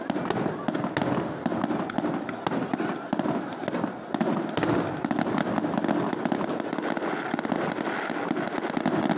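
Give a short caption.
Fireworks display: aerial shells bursting in quick succession, a continuous run of bangs and crackling.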